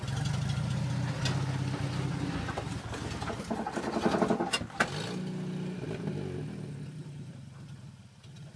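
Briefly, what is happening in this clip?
A 1970 Land Rover Series IIA's engine running under load as it crawls over a rough dirt track, heard inside the cab, with occasional knocks.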